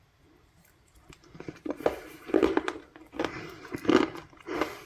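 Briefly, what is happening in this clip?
Foil-lined paper wrapper on a roll of Lakrisal salty liquorice pastilles being peeled open by hand.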